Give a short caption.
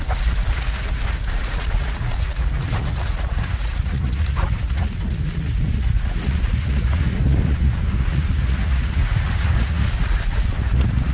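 Wind buffeting the microphone in a steady low rumble while cross-country skiing, over a continuous hiss of skis gliding on packed snow.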